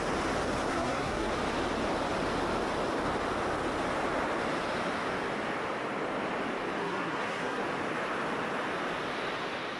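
Ocean surf breaking and washing up on a sandy beach, a steady rushing wash that slowly gets quieter toward the end.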